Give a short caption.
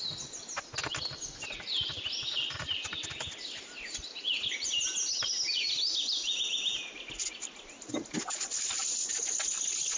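Birds chirping and twittering in rapid high trills that come and go in spells, over scattered clicks and knocks.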